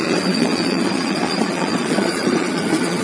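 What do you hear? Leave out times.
Vande Bharat Express electric multiple unit coaches rolling slowly past on arrival, a steady rumble of wheels on rail.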